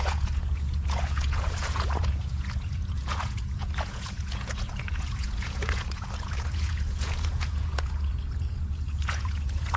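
Irregular splashing and sloshing of shallow water, many short splashes at uneven intervals, over a steady low hum.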